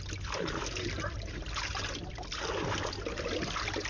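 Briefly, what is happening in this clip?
Water splashing and trickling in a boat's fish well as a catch of live catfish thrashes in it, with irregular sharp splashes throughout.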